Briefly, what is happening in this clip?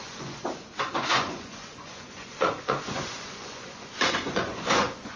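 Handling noise in a small quiet room: a scattering of short knocks and clicks as objects are picked up and set down on a table.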